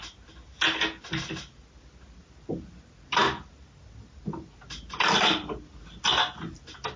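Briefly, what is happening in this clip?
A coin dropped into a Lego-brick coin mechanism, clinking and rattling against the plastic parts in about eight short bursts of clatter.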